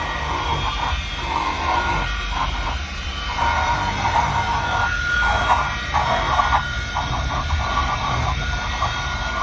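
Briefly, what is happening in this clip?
Flexible-shaft rotary carving tool running with a steady hum, its burr grinding into a small wooden carving in short, uneven bursts as it touches the wood.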